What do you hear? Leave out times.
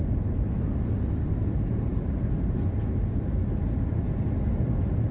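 Steady low rumble of jet airliner cabin noise on approach, engines and airflow over the wing with its flaps extended, heard from inside the cabin, with a few faint steady tones above the rumble.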